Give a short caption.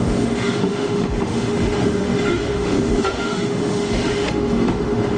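Steady machine hum with scattered knocks and taps as pastry dough is pressed and rolled with a wooden rolling pin on a steel worktop.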